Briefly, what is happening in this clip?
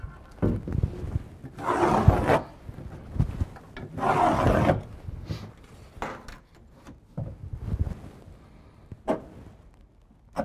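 Irregular rubbing, scraping and knocking of a level and pencil against a foam tile backer board while screw lines are marked.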